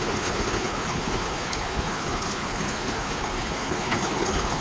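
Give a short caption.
Hail and heavy rain pelting a shipping-container house: a steady, dense rush with scattered sharp ticks of single hailstones striking.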